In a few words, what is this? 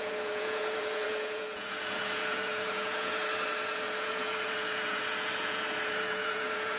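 vacuum cleaner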